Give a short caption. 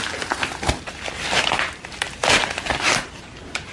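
Packaging crinkling and rustling as it is handled and opened, with scattered taps and clicks.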